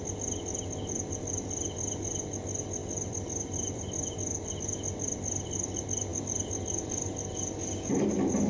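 Crickets chirping in a steady, evenly pulsed high-pitched trill over a low background hum.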